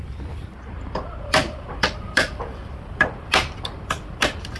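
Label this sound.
knocking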